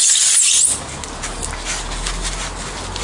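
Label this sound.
tyre plug tool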